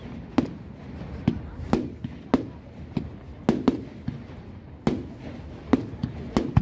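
Aerial firework shells bursting overhead in a quick, steady run of sharp bangs, about two a second.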